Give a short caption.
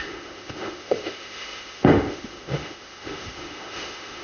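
A few scattered clicks and knocks from a salt canister and spoon being handled, with a quiet room between them.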